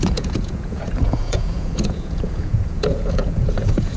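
Scattered light clicks and knocks from a caught fish and a metal stringer clip being handled in a plastic crate on an inflatable kayak, over a low rumble of wind on the microphone.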